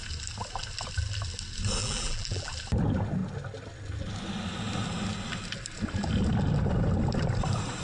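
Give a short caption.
A scuba diver breathing through a regulator underwater: a hiss on each inhale.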